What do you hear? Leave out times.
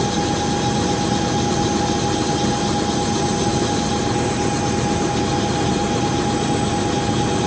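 Light two-bladed helicopter running on the ground at idle: a steady engine and rotor drone with a constant high whine.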